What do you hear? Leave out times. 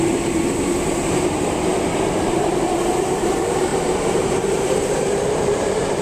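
Saitama Railway 2000 series subway train pulling out of the platform. Its electric traction motors give a whine that rises steadily in pitch as it accelerates, and the running noise grows louder as the cars pass.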